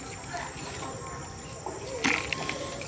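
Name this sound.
bucket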